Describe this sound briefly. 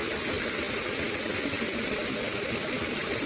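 Shallow stream water running steadily, an even, unbroken rush with no distinct splashes.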